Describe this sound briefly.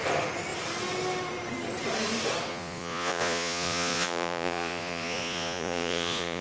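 Several electric RC touring cars racing in a hall: their motors whine, rising and falling in pitch as they accelerate and brake, echoing off the walls.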